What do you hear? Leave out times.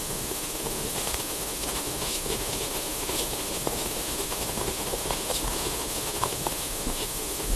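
Underground soil recording from a sensor in the ground: a steady hiss with a dense, irregular scatter of tiny clicks, crackles and scratches, the sounds of life and processes in the soil.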